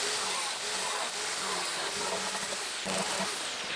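Angle grinder running steadily while grinding off plastic locating features on a 3D-printed part, heard as an even whirring hiss.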